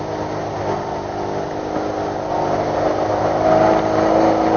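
Off-road vehicle engine running steadily, getting a little louder over the last couple of seconds, with a single sharp click near the end.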